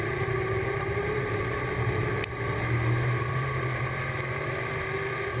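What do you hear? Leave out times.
Dirt-track race car's engine heard from inside the cockpit at racing speed, running loud and steady.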